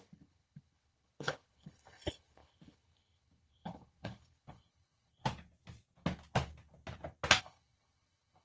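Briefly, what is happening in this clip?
Irregular clicks and knocks from hands handling plastic upright-vacuum parts and a filter, with quiet gaps between. The vacuum motor is off.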